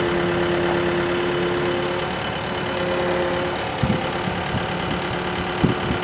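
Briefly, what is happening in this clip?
Hitachi EX75US-5 excavator's diesel engine running steadily while the boom, arm and bucket are worked, with a steady hydraulic whine.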